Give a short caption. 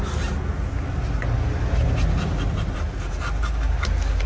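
Plastic spudger rubbing and scraping along adhesive strips on a phone's frame, pressing them down, with scattered light clicks.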